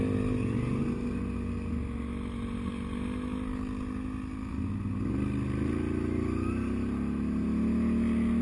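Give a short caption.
Can-Am Outlander ATV engine running under throttle while riding.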